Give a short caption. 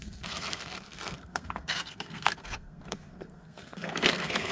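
Plastic zip-top bag and aluminium foil crinkling as they are handled, in rustling bursts.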